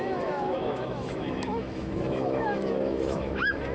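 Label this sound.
aircraft engine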